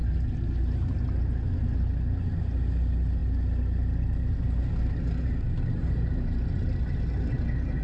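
A fishing boat's engine running steadily: a loud, even, low drone with no change in pitch.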